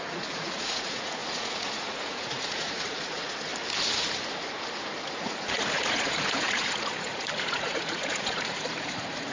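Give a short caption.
Stream water running steadily.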